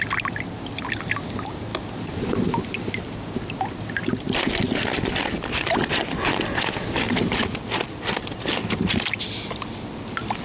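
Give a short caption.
Rustling and crackling from handling a crinkly bag of fishing gear.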